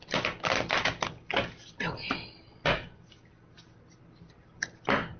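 A deck of tarot cards shuffled and handled by hand: a quick flurry of card slaps and rustles starting about half a second in, then a few single sharp snaps.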